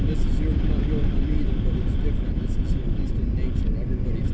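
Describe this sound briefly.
Airflow buffeting the camera microphone of a paraglider in flight: steady, loud, low rumbling wind noise, with a few faint ticks.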